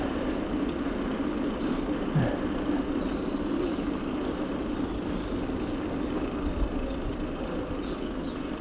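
Mountain bike rolling along on knobby Maxxis XC race tyres: a steady hum from the tyres over an even rushing noise.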